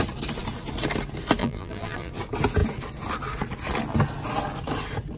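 Lorcana starter-deck cardboard box being opened by hand and its inner deck box slid out: soft rustling and scraping of cardboard with a few light taps.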